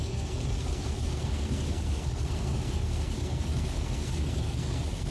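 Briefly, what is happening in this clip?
Steady noise inside a car's cabin at highway speed on a rain-soaked road: a low rumble from the engine and road, with a hiss from the tyres on wet pavement and rain on the car.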